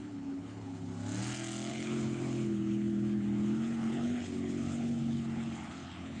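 Off-road race truck's engine revving hard under full acceleration on a dirt course. The pitch climbs about a second in and holds high for a few seconds, then eases slightly and keeps running loud.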